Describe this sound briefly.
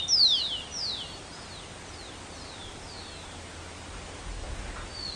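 A songbird singing in short bouts of quick, downward-sweeping whistled notes, three main phrases with pauses between, over a faint low steady hum.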